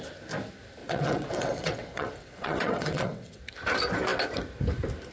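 Keys worked in the door lock of a 1984 Chevy C10 pickup and the door unlatched and swung open: a series of metallic clicks and rattles.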